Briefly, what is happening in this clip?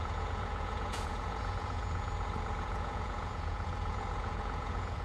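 Heavy-duty tow truck's diesel engine running steadily, with a steady whine over it.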